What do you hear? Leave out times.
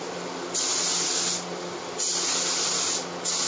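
HVLP paint spray gun hissing in several short trigger pulls.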